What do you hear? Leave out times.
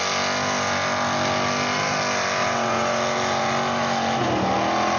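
Lifted mud bog trucks' engines running at high revs as they drive through a deep mud pit. The first truck's revs rise and fall.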